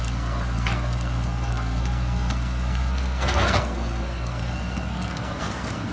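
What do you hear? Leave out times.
John Deere 135C excavator's diesel engine running under hydraulic load while it shoves and piles brush.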